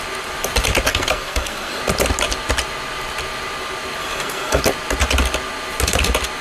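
Keystrokes on a computer keyboard, typed in short bursts with pauses between.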